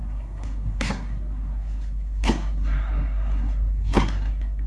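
A deck of tarot cards being shuffled by hand: three sharp card snaps about a second and a half apart, with faint rustling of the cards between them.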